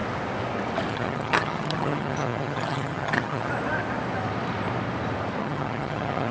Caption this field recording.
Seagulls, crows, a couple of small fishing boats creating small swell against harbour wall, clinking of rigging against masts of a few small yachts, distant chatter, car passing behind, hedge trimmer. Recorded on a Roland R-26 using the inbuilt Omni and X-Y microphones. 10/08/2021